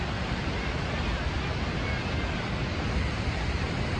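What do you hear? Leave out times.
Steady, unbroken roar of Niagara's Horseshoe Falls: a dense rush of falling water and churning river at its base.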